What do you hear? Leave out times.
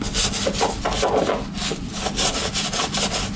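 A thin metal blade scraping and prying between a football boot's upper and its glued-on studded soleplate, an irregular run of rasping scrapes and small clicks as the old sole is worked loose.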